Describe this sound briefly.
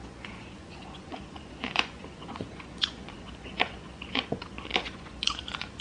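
Close-up eating sounds of chicken wings: moist chewing, and wet clicks and crunches of biting meat off the bone.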